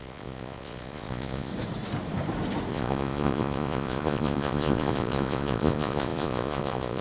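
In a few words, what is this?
steam train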